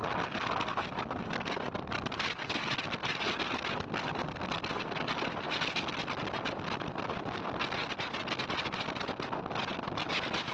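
Diesel-hauled express passenger train running, heard from on board: a steady, loud rush of wind and wheel-on-rail noise.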